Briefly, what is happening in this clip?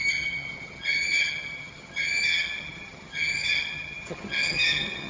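Kiwi calling.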